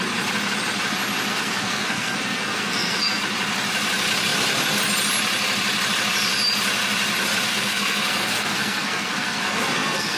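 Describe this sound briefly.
A truck engine idling steadily.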